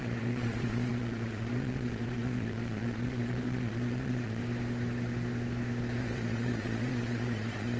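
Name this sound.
power plant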